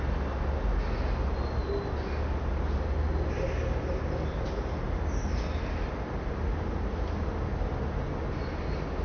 вулиця Петропавлівська, Київ, Украина - Morning in Kiev
Как просыпается спальный район столицы Украины